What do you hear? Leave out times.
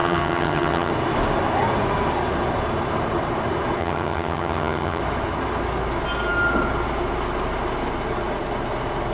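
Interior of a DAF DB250LF/Plaxton President bus under way: the diesel engine running with road and body noise.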